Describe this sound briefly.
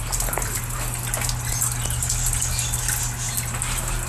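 Water running and splashing into a top-load washing machine tub through a newly replaced inlet valve, with scattered small ticks and a steady low hum beneath. The flow is now strong, where before the repair it came in very weakly.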